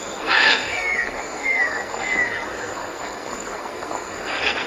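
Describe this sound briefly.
Birds calling in the open: scattered short chirps, curved whistled notes and brief trills, over a steady background hiss.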